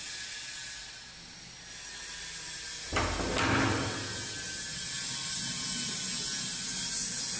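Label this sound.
door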